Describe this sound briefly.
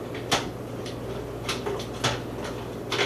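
Light metal clinks and taps, about eight scattered at irregular intervals, as a whole chicken is worked loose from a wire beer-can holder sitting in a metal sheet pan. A low steady hum runs underneath.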